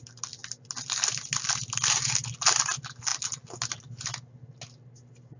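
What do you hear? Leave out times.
Plastic wrapping being torn off a hockey card box and crinkled by hand, with the foil card packs rustling as they are handled, in irregular bursts.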